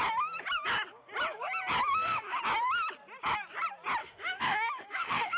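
Several harnessed Siberian huskies yelping, barking and whining over one another in quick, wavering calls, the frantic noise sled dogs make while held back at a race start.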